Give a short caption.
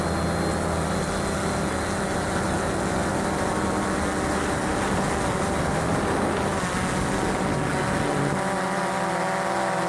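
Cheerson CX-20 quadcopter's four brushless motors and propellers whining in flight, close to the onboard camera's microphone. The whine holds several pitches that drift up and down.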